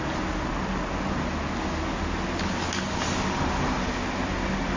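A glossy magazine page being turned: a short paper rustle with one crisp snap about three seconds in, over a steady low background hum.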